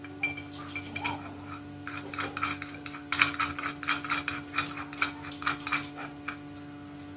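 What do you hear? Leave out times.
Irregular metallic clicks and clinks of steel bicycle pedal-drive parts being handled and fitted together: a bearing housing, a geared shaft and bearing pieces.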